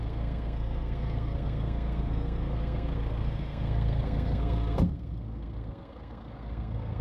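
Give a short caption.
Renault G300 fire engine's diesel engine idling steadily, its hum rising and falling in loudness, with a few sharp knocks.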